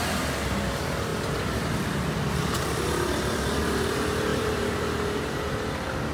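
Steady city road traffic, with motor vehicles running past; a faint engine hum stands out from about two and a half to five and a half seconds in.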